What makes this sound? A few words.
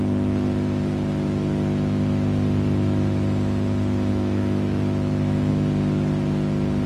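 aircraft engine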